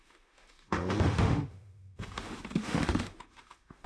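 Objects being handled and set down while unpacking a cardboard box: a heavy thunk about a second in, more knocking and rustling a little later, and a few sharp clicks near the end.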